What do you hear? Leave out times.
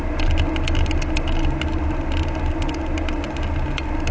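Car cabin noise while driving at highway speed: a steady low road and engine rumble with a constant hum.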